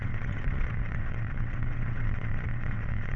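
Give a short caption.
Boat engine running steadily at constant speed: an unchanging low hum with a steady hiss over it.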